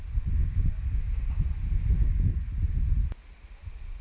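Wind buffeting the microphone outdoors: a loud, gusty low rumble that drops away sharply with a click a little past three seconds in.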